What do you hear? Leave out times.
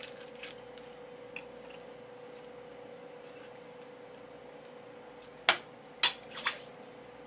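Scattered sharp clicks and wet taps from filleting a conger eel by hand: knife, wet fingers and slippery fish against a wooden cutting board.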